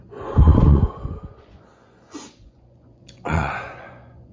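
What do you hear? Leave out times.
A man gasping and breathing hard against the burn of a spoonful of pepper-extract hot sauce.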